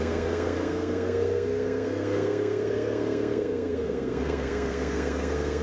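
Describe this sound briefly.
Toyota LandCruiser Troop Carrier's engine driving along a sand beach, with wind and road noise, heard from a camera bolted to the vehicle's snorkel.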